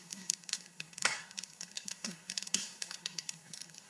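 Wood fire crackling in an open wood stove, with split firewood knocking against the burning logs as pieces are set into the firebox; the loudest knock comes about a second in, another near three seconds.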